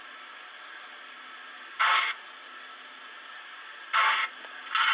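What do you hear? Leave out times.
Steam-locomotive sound from the decoder of an O-16.5 Lynton and Barnstaple Manning Wardle 2-6-2T model: a faint steady hiss while it stands.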